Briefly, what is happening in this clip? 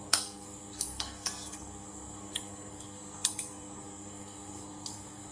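Metal spoon clinking and tapping against dishes, about seven sharp clicks.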